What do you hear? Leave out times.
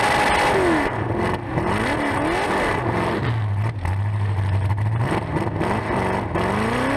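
Demolition derby muscle car's engine running through open upright exhaust stacks, revved up and down again and again.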